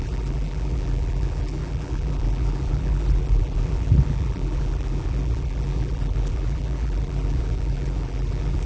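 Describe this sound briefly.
Steady low background rumble with a faint hum.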